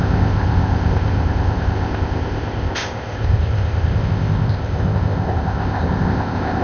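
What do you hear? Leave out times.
Heavy diesel engine of earthmoving machinery running steadily.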